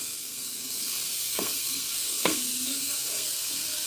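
Pasta sizzling in a hot pan with a garlic-and-margarine sauce as a wooden spoon stirs it, a steady hiss with two short knocks of the spoon on the pan near the middle.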